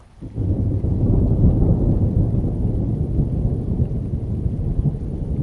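Rain falling steadily. About half a second in, a long, deep rolling rumble of thunder comes in suddenly over the rain and carries on, easing a little near the end.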